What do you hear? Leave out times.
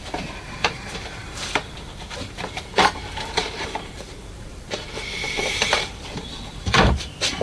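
Tools and small objects being rummaged through and handled on a workbench: scattered knocks and clatter.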